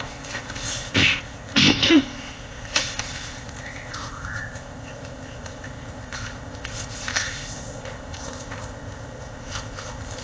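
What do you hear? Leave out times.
A sheet of origami paper being folded and creased by hand: soft rustling with scattered sharp crinkles.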